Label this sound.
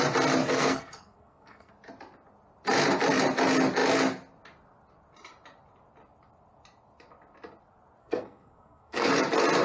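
cordless drill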